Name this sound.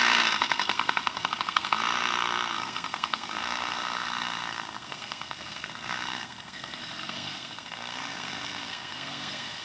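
ATV engine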